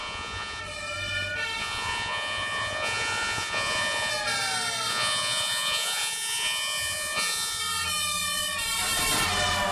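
Fire engine responding with its siren wailing up and down over steady horn tones and a low engine rumble, growing louder as it approaches, the pitch dropping as it passes close near the end.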